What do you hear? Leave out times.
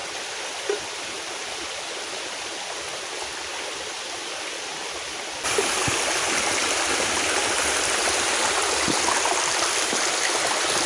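Small woodland stream running steadily, with a few faint clicks in the first part.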